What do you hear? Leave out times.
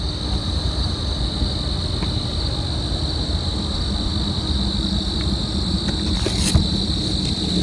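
Crickets chirping in a steady, high continuous trill.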